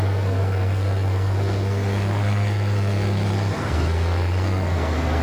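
Front-end loader's engine running under load as the bucket digs into turf, a steady low drone that steps down in pitch about three and a half seconds in.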